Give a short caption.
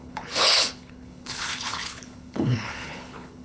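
A man yawning aloud with a falling groan.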